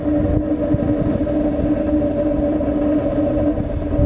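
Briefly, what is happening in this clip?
Gas burner flame firing into a 4-inch stainless steel pipe at a level 3 burn: a steady roar with a strong, even hum that does not change.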